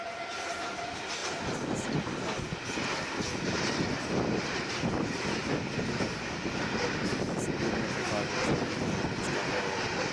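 Diesel locomotive horn sounding as the engine passes close by, cutting off about a second in. Then a long goods train of covered wagons rolls past at speed: a steady heavy rumble of wheels, with clattering over the rail joints.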